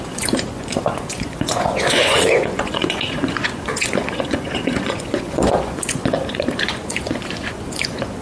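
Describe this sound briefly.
Close-miked eating sounds of a person chewing, with bursts of crisp crunching bites.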